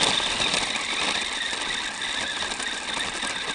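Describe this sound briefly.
Electric motor and gears of a 4x4 radio-controlled car running, a whine that rises and falls in pitch with its speed over a steady rattle and clicks.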